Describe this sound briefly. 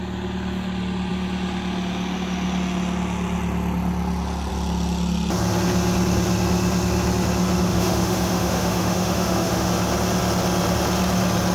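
Gator-Tail GTR 37 XD surface-drive mud motor, an air-cooled V-twin, running steadily at high throttle on a top-speed run, its pitch holding even.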